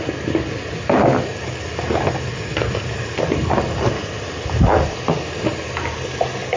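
Wooden spoon stirring and scraping a tomato-chilli masala in an aluminium pot, in short irregular strokes over a faint sizzle of the masala frying in oil.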